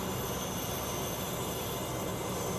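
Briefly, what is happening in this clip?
Single turboprop engine of a Cessna 208B Grand Caravan running steadily, heard from inside the cabin during taxi.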